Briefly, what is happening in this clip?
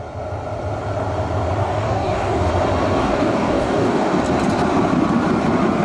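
Two-car light-rail tram approaching on the track and passing close at speed.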